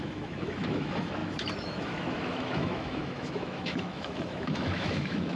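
Ambience aboard a small fishing boat on open water: a steady low hum with wind and water noise, broken by a few sharp clicks, the strongest about one and a half seconds in and again near four and five seconds.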